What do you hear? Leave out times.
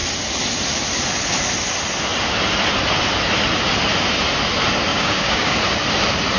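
Waterfall plunging into a rocky pool.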